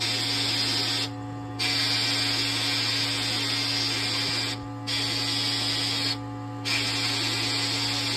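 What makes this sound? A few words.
sandblaster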